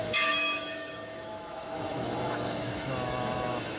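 A metal temple bell struck once, a sharp ring with many high overtones that dies away over about a second and a half.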